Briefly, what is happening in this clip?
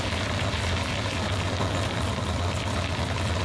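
Vehicle driving steadily along a gravel road: a constant low engine drone with a haze of road noise, unchanging throughout.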